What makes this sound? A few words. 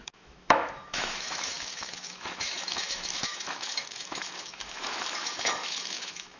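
cereal pouring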